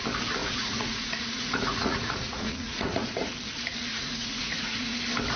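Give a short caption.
Marinated chicken pieces sizzling hard in a hot wok while a spatula stirs and tosses them, with scattered clicks and scrapes of the spatula against the wok.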